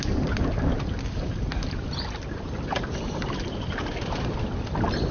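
Open-air ambience on a small boat at sea: a steady low rumble of wind and water, with scattered small clicks and knocks.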